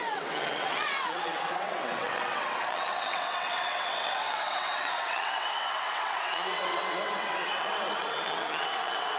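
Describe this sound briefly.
Crowd of swimmers' team-mates and spectators cheering and shouting on racing swimmers, many voices yelling over one another, loud and steady throughout.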